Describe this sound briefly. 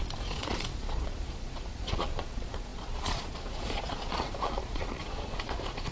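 Backing paper crinkling and crackling as it is peeled off a sheet of Shorty's Black Magic skateboard grip tape, with scattered small clicks and rustles as the sticky sheet is handled.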